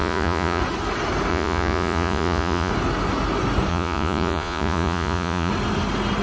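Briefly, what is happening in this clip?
Case IH Magnum 315 tractor's six-cylinder diesel engine idling steadily.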